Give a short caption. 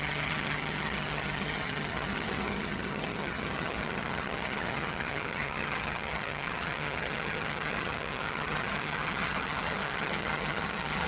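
Mercedes Sprinter van's engine idling steadily.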